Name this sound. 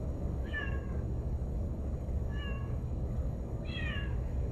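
kitten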